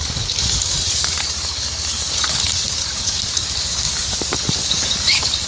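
A herd of pigs rooting and feeding through dry leaves and water hyacinth, with scattered crackling and rustling over a steady high hiss.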